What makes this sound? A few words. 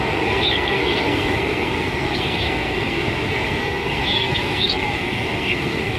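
bird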